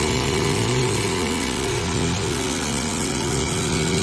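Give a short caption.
Honda CD70 motorcycle's single-cylinder four-stroke engine running steadily at constant speed, belt-driving a tubewell pump, with water gushing from the outlet pipe into a concrete tank.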